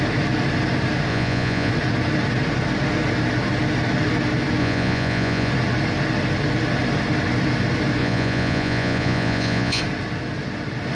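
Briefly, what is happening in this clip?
Steady faint whir of a fan in the kitchen.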